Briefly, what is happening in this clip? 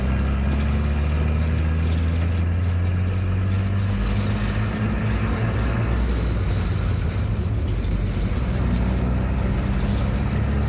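1942 Autocar M16A1 half-track's White 160AX straight-six gasoline engine driving the vehicle, heard from the open cab.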